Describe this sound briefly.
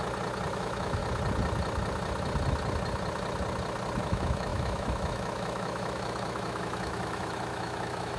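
Volvo FM450 tractor unit's 13-litre six-cylinder diesel idling steadily.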